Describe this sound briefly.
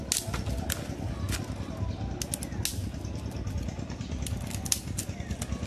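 Small fire of dry twigs crackling, with irregular sharp snaps and pops over a low hiss. In the first moments, a few dull thuds of soil being dug.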